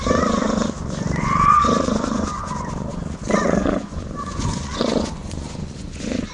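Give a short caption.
Tabby stray cat purring loudly and steadily while being stroked.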